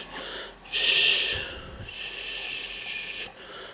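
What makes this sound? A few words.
human voice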